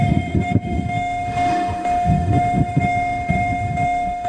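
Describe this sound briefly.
A level-crossing warning signal sounds a steady tone while a small narrow-gauge sugar-cane railway diesel locomotive approaches, giving four short horn blasts.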